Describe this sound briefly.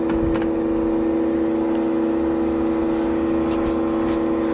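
Air-conditioning condensing unit running with a loud, steady mechanical hum, with scattered light clicks and taps over it.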